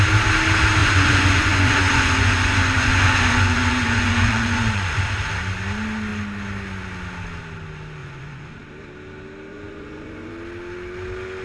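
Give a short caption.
Onboard sound of a 2007 Honda CBR1000RR Fireblade's inline-four engine at full track pace, with a loud wind rush on the microphone.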